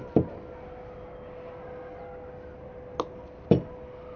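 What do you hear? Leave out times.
A metal knife knocking against a small bowl while cutting butter.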